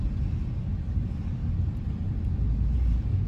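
Steady low rumble of a moving vehicle, engine and road noise heard from inside the cabin.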